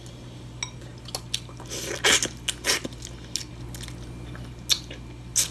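Close-up eating sounds of picking steamed blue crab: scattered short smacks, sucks and shell clicks as meat is pulled and sucked from the shell, the loudest about two seconds in. A steady low air-conditioner hum runs underneath.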